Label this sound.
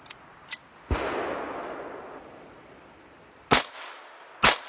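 pistol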